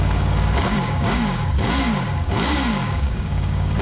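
Honda VFR800's V4 engine running briefly at a steady speed, then revved in three quick throttle blips, its pitch rising and falling each time, with a fourth rev building near the end. The uneven firing order of its cylinders gives it the VFR's distinctive sound.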